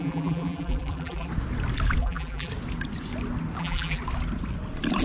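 Water sloshing and trickling around bare feet stepping down a ladder into shallow sea, over a steady low hum. About five seconds in comes a loud, sudden splash and rush of bubbles as the camera plunges underwater.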